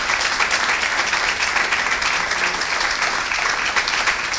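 Audience applauding: a faint, steady patter of many hands clapping.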